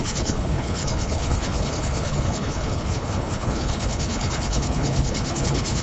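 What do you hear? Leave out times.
Pastel pencil rubbing on paper in quick, even strokes, a faint steady scratching.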